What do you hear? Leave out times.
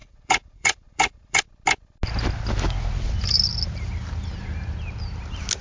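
Outdoor evening ambience with birds chirping.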